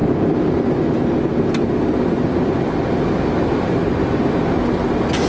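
Steady cockpit noise of a Boeing 737-800 taking off under takeoff thrust: a continuous rush of its CFM56 engines and airflow as the jet rotates and lifts off after a touch-and-go. A single faint click comes about two seconds in.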